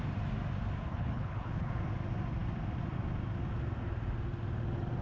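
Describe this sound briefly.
A running motor vehicle: steady engine and road noise.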